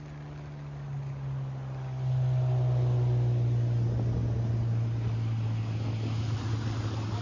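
Motorboat's outboard motor running steadily; about two seconds in its pitch drops slightly while it gets louder, with a rushing noise building over it.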